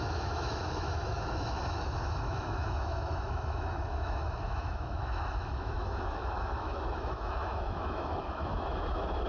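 Jet engines of a Boeing 787 Dreamliner running loud and steady as the airliner turns onto the runway and powers away down it: a deep rumble under a constant hiss.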